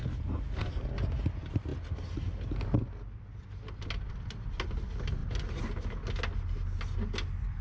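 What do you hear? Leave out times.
Irregular clicks and knocks of a boost-gauge vacuum hose and its fittings being handled and pushed into place, over a steady low rumble.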